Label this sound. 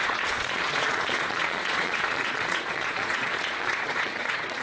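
applause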